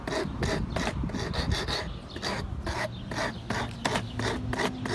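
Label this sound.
file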